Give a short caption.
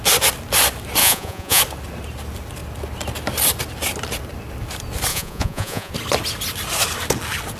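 Foam pool coping rubbing and scraping against its metal track as it is pressed and worked into an inside corner.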